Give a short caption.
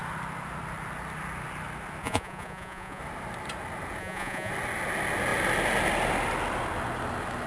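Road traffic passing close by.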